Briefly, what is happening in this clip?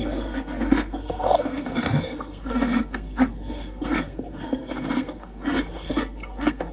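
A person chewing a mouthful of Nestlé KitKat cereal in milk: a faint, irregular run of crunches from the chocolate cereal squares, which are still crunchy despite the milk.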